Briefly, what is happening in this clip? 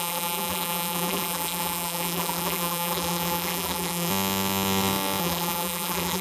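AC TIG welding arc on aluminium from an R-Tech TIG 261 inverter welder.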